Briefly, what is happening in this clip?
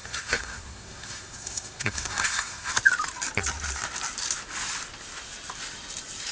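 Hands handling a padded mailer envelope and a card in a plastic holder: a few soft knocks on a wooden desk and light rustling over a steady hiss.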